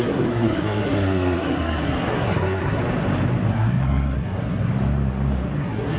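Supercar engines and city traffic: an engine's note rises and falls as sports cars pull away and pass.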